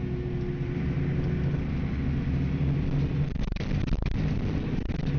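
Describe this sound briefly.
Mercedes-Benz Citaro city bus's diesel engine running, its low hum swelling, fading and shifting in pitch several times as the bus works.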